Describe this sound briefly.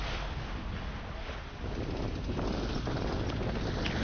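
Strong wind buffeting the microphone aboard a sailboat under sail.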